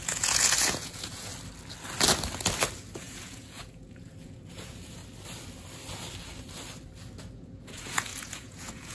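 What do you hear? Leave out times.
Taped packaging being pulled open and handled.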